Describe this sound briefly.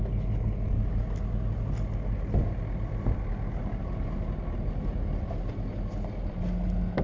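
Pickup truck engines running steadily.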